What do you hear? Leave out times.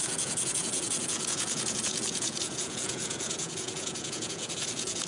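Felt-tip marker scribbling on a brown paper bag, colouring in a stripe with quick, steady back-and-forth strokes.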